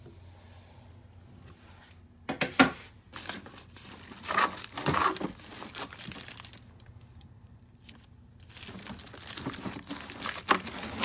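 Clear plastic wrapping crinkling as it is handled on a marine display unit, in two irregular spells of crackling with a few sharp clicks, over a faint steady low hum.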